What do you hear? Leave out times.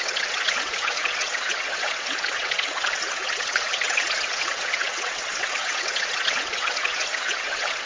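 Aquarium bubbling water, a steady, unbroken fizz of many small bubbles that does not change over the whole stretch.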